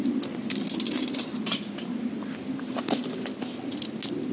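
Dry twigs snapping and crackling as they are broken by hand for a campfire: several sharp snaps, the loudest near the end, over a low steady hum.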